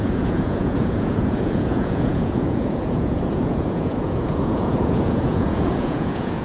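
Ocean surf breaking and washing up a sand beach, swelling and easing, with wind on the microphone.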